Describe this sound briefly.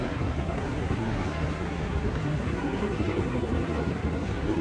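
Wind buffeting the microphone over the wash of waves, with a faint steady low hum underneath.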